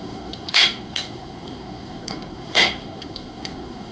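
A few sharp clicks and taps from a mobile phone being handled in the hands. One comes near the start, the loudest about half a second in with a smaller one just after, and another about two and a half seconds in.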